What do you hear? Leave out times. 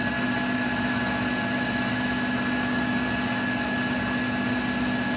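Tormach 15L Slant Pro CNC lathe running its program and turning a bar, with a steady mechanical running sound.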